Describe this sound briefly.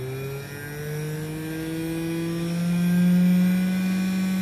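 Small brushed DC motor on a PWM speed controller, whining.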